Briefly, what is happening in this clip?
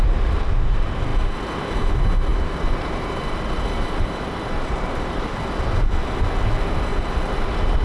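Jet airliner engines making a loud, steady rumble, with wind buffeting the microphone.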